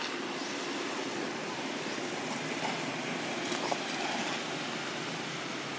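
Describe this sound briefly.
Steady outdoor background noise, a constant rushing sound with no distinct source.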